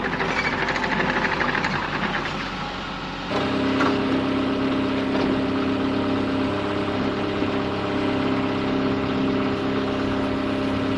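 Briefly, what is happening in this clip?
Compact track loader's diesel engine running steadily, its hum shifting in pitch a few times.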